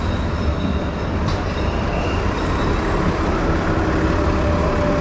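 Dense city street traffic close by: cars and buses idling and creeping along, a steady engine rumble and road noise, with a faint engine hum coming in about halfway through.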